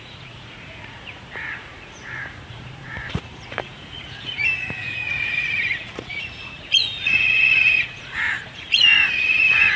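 Birds calling outdoors: a few short calls, then three drawn-out, buzzy calls of about a second each in the second half, spaced about two seconds apart. Two brief clicks come just before the first long call.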